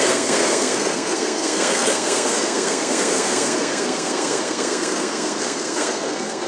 Sound effects > Natural elements and explosions
gusts on plastic net 2
Gusts on plastic net. A plastic net is set in a appropriated place under a stong wind during low tide.
wind, weather, storm, net, Villard, plastic, effect, windy, gust, field-recording, gusts, gale, natural